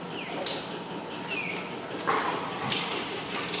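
A dog whining in a few short, falling whimpers, with brief rustling noises in between.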